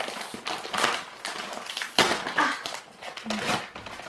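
Foil snack-bag packaging crinkling in a string of sharp, irregular bursts as the bag of potato chips is pulled and torn open.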